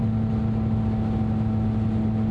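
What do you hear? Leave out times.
Yamaha MT-09's inline three-cylinder engine through a straight-piped Mivv X-M5 exhaust with no catalytic converter or silencer, on a race tune, running at steady road speed. Its loud, even drone steps down in pitch several times.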